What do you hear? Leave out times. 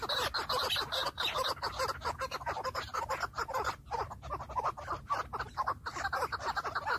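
Chukar partridges calling: a long run of fast, repeated notes.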